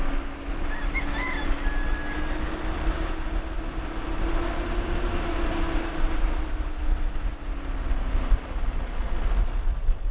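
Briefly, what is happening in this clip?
Wind buffeting the microphone of a moving vehicle, a steady rumble and rush.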